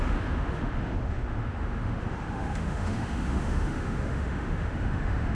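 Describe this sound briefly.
City street traffic: cars passing through an intersection, a steady mix of engine and tyre noise with swells as vehicles go by.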